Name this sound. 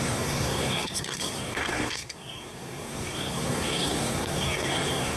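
ambience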